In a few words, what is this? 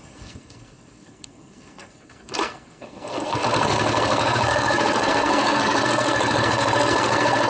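sewing machine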